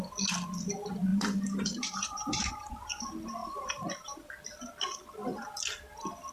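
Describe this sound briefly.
Close-miked eating: wet chewing with frequent mouth clicks and lip smacks as food is picked up by hand and eaten.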